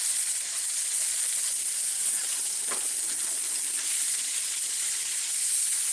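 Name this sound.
frying food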